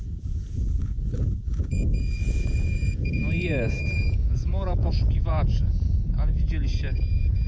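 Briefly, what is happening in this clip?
Minelab X-Terra Pro metal detector sounding a steady high beep in repeated stretches.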